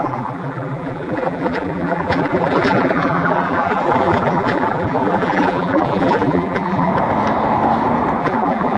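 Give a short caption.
Backfire Ranger X2 all-terrain electric skateboard rolling along a paved road: a steady rolling noise from its wheels, with sharp knocks and clicks now and then.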